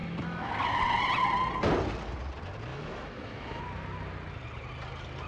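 A car skidding: tyres squeal for about a second, cut off by a sharp bang, then an engine revs up.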